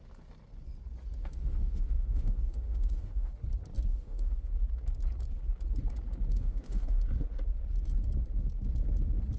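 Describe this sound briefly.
A car setting off and driving on a rough dirt track.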